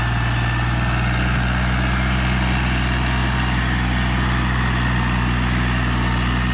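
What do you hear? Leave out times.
Al-Ghazi tractor's diesel engine labouring under heavy load, hitched to a trolley piled with sugarcane.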